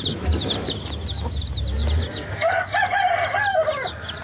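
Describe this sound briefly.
A group of baby chicks peeping constantly in quick, short, high chirps. Three longer, lower calls stand out.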